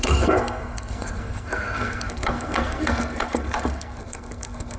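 Sharp clicks and light metallic knocks as a manual transmission's clutch release fork and bell housing are handled during greasing. One click comes near the start, then a quick run of about seven more around the middle.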